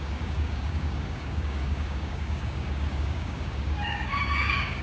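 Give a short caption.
Steady rain falling.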